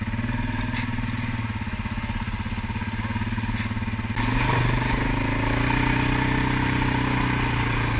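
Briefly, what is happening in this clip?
ATV engine running under steady throttle while the quad is ridden through shallow river water and over sand, its pitch dipping briefly a few times as the throttle eases off.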